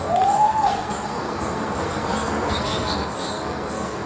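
Steady forest background noise. Near the start a single drawn-out call rises and then falls over about a second, and later a few quick high bird chirps sound from the canopy.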